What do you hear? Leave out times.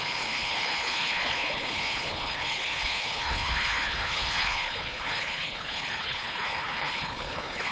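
Eurofighter Typhoon's twin jet engines running at taxi power as the fighter taxis.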